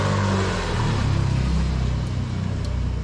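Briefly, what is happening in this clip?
A motor vehicle driving past.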